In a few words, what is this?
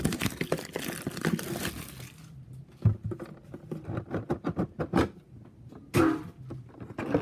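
plastic wrapping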